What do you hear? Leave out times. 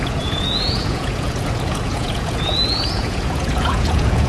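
Knife scraping and tapping on a wooden cutting board as whole fish are cleaned.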